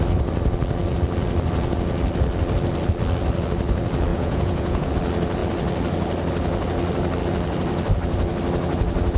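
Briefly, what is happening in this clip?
Helicopter running steadily in flight, heard from aboard: a heavy rapid rotor flutter under the engine's hum, with a steady high turbine whine.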